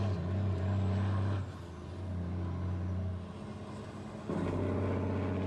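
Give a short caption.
Cummins ISX diesel in an International ProStar truck pulling away and working up through a run of quick upshifts on its 18-speed transmission, the engine note breaking off and dropping at each shift, with a high whistle that rises and falls with each gear.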